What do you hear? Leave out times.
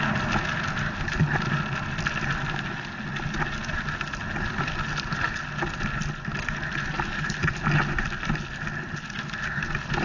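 Mountain bike riding fast down a rough dirt trail: a steady rush of tyre and riding noise with frequent sharp knocks and rattles as the bike hits bumps.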